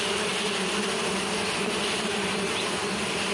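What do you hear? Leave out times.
Honeybees crowding over their open wild comb, buzzing in a steady low hum as a bare hand brushes them off the comb.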